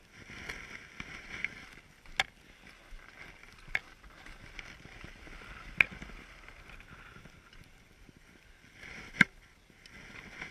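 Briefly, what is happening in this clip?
Wind and the rustle of a skier's gloves and jacket against a body-worn action camera, with scattered sharp clicks and knocks from handling the ski poles and gear.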